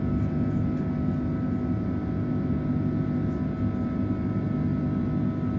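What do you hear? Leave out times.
Airliner jet engines heard from inside the cabin during the climb after takeoff.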